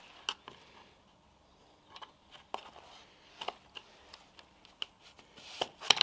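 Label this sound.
rocker switch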